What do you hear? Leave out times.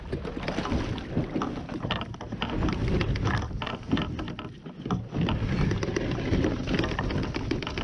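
A loaded plastic fishing kayak's hull scraping and grinding as it is dragged over gravel and up a grooved concrete boat ramp, a rough rumble full of small crackles and knocks picked up through the kayak itself.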